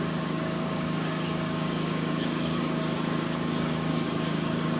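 A steady engine-like drone: a constant low hum with a couple of fainter steady higher tones, unchanging throughout.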